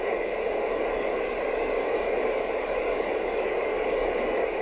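CB radio receiver hiss from a small extension speaker: steady static with the squelch open and no station coming through on the channel.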